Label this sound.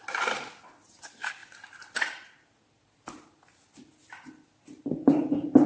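slime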